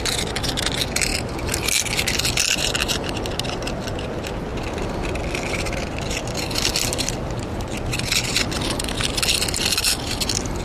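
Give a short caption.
Close handling noise from a hard-plastic fishing lure being taken from its cardboard box and turned over in the fingers: scattered rustles, scrapes and light clicks.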